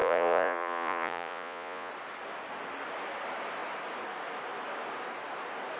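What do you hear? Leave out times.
CB radio receiving skip on channel 28.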